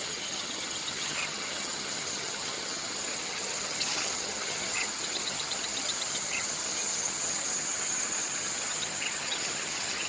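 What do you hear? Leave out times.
Steady high-pitched drone of insects, with scattered short chirps over it.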